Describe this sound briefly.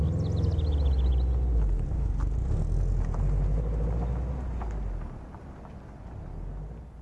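Subaru Impreza WRX's flat-four engine running as the car pulls off the shoulder and drives away.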